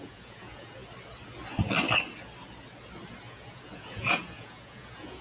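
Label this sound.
painting tool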